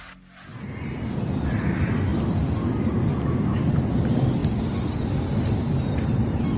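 Woodland ambience: a steady low rumble of wind on the microphone, with birds calling faintly above it.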